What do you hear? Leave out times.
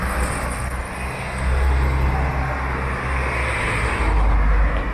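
Road traffic on a city street: vehicles passing, the noise swelling and fading as each goes by.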